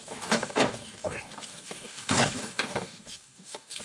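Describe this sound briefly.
Irregular clinks, knocks and scraping of metal tools and parts being handled during car repair work.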